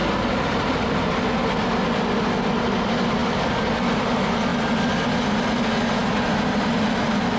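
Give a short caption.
Tractor and Grimme GL 32B potato planter working through the soil, heard close up: a steady, loud mechanical rattle and rumble from the running gear and tyres over the engine.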